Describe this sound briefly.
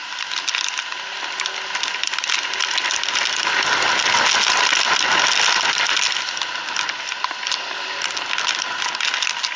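Dense crackling of raindrops striking a helmet-mounted camera's microphone amid rainy traffic noise.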